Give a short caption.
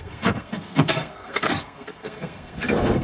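Clay roof tiles scraping and knocking against each other as broken tiles are pulled loose and moved by hand, in irregular scrapes and clatters.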